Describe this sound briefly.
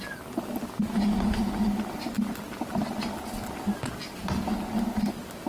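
Soft, irregular tapping and scratching of a black kitten's paws on a plastic box and fleece blanket.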